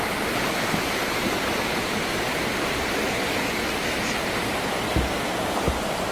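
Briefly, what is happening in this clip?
Steady outdoor rushing noise with scattered low thumps on the microphone.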